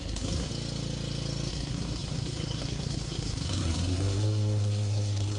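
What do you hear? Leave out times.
Cub Cadet XT1 riding lawn mower's engine running steadily as it drives over the lawn, picking up wet leaves into its bagger.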